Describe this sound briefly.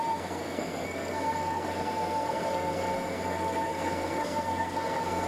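Loram C21 rail grinder working on the track as it approaches and passes: a steady, loud grinding noise with a constant high tone, growing gradually louder as it nears.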